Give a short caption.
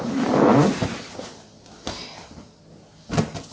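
An inflated exercise ball rubbing and squeaking against a cotton gi and the floor mats.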